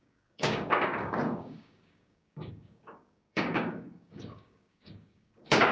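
Table football in play: irregular hard knocks and clacks from the ball, the plastic player figures and the rods striking the table, each a short sharp hit. The loudest hits come about half a second in and near the end.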